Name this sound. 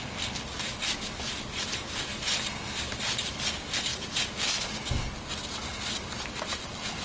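ratchet wrench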